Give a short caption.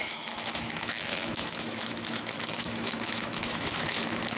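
Plastic package wrapping crinkling and rustling in irregular crackles as it is handled and opened, over a faint steady low hum.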